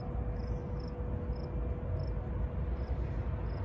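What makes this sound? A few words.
cricket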